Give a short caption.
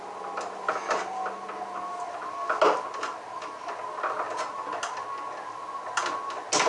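Scattered clicks and snips of hand wire strippers working electrical cable ends at a junction box.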